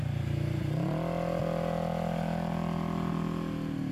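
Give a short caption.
2014 Polaris RZR 1000 side-by-side's parallel-twin engine revving hard.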